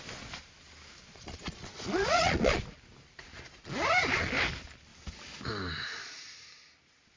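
A zip being pulled in three long strokes, the last one fainter.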